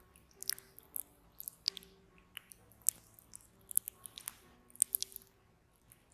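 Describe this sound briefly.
Sticky, wet clicks and smacks of gel-covered fingers and palms pressing and rubbing close to the microphone. The clicks come irregularly, sometimes several in quick succession.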